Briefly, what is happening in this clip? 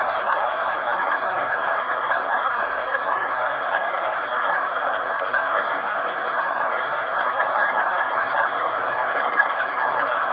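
Electric pipe-cutting saw running steadily: an even motor whine over a rough, steady noise, with no pauses or changes.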